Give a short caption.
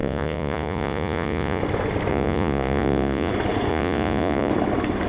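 Helicopter passing low overhead: steady rotor and engine noise that grows louder as it comes closer.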